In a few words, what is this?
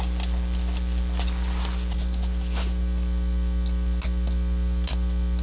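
ribbon connector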